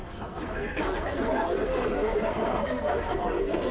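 Many people chattering at once, indistinct overlapping voices that grow louder about a second in.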